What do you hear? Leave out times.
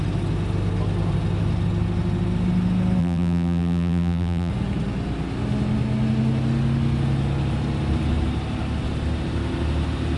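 Leyland National Mark 1 single-deck bus's diesel engine heard from inside the saloon while the bus is under way.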